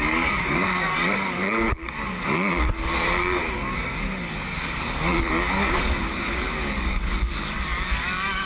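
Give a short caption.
Motocross bike engine heard from a camera mounted on the bike, revving up and falling back over and over as the rider works the throttle and gears, with a few sharp knocks along the way.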